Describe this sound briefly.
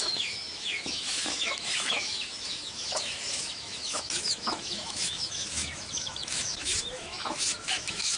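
Chickens clucking and chirping close by.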